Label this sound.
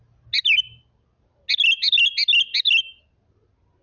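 bulbul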